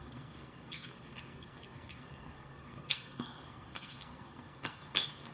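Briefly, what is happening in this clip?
Close-up mouth sounds of eating a fried chicken drumette: wet chewing and lip smacks, with a few sharp smacking clicks.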